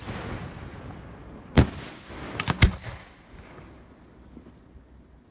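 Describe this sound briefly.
Consumer aerial fireworks going off.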